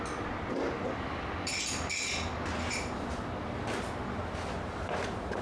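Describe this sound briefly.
Hand tools clinking and clicking against metal as a T40 Torx bit and a wrench are fitted and worked on the shift lever bolt.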